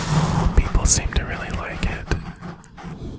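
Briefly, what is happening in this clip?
Close-miked ASMR triggers on a foam-covered microphone.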